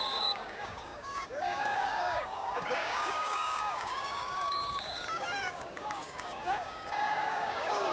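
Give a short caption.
Many voices shouting and cheering at once from players and spectators during a football play, with some long held yells.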